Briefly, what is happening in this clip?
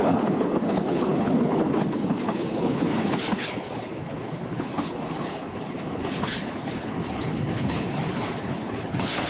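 Steam-hauled passenger train behind GNR(I) 4-4-0 locomotive No. 171 passing close by: a loud, steady rush of the engine working and the carriages rolling past.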